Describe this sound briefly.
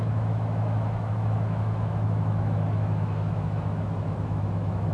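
Steady highway traffic.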